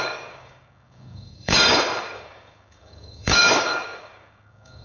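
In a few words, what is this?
revolver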